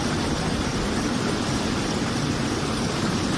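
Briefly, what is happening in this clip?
Muddy water rushing steadily through a dug channel, an even, unbroken noise.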